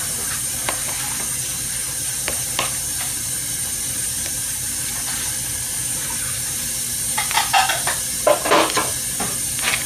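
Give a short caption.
Table knife cutting sausage into chunks on a ceramic plate: scattered light clicks and scrapes of the blade against the plate.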